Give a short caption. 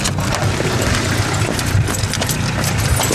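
A handheld camera being jostled and moved about: a dense, irregular run of clicks, knocks and rustling over the steady hum of a car engine idling.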